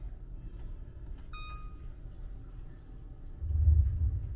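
LG range's control panel giving one short beep as a key press starts the 20-minute timer, over a steady low rumble that swells near the end.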